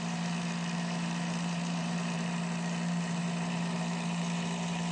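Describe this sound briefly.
CNC needle cutter running as it cuts 3 mm Depron foam: the motor-driven reciprocating needle gives a steady buzzing hum, with a higher machine whine that shifts in pitch as the head moves.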